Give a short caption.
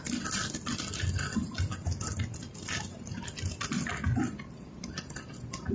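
Chopsticks clicking and scraping against a pot while stirring moringa leaves into noodles in broth, with small wet sounds from the leaves and liquid.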